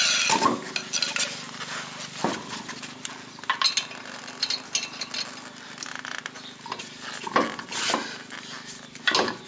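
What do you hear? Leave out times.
Irregular metallic clinks and knocks as an alloy wheel is fitted back onto the hub and its lug nuts are handled and started on the studs by hand.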